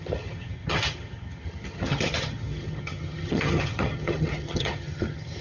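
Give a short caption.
A string of sharp knocks and bumps from someone clambering through a Halifax bomber's fuselage and handling its metal structure, over a steady low hum.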